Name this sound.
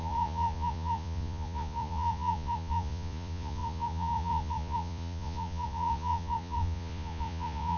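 squeaking calls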